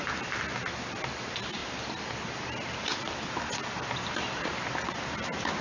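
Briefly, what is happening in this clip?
Tennis ball impacts.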